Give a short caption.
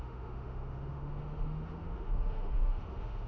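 Car engine and wet-road rumble heard inside the cabin as the car pulls away and gathers speed, the engine hum rising in pitch.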